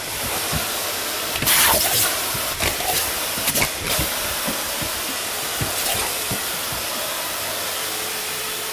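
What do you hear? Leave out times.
Vacuum cleaner running with a loud rushing hiss.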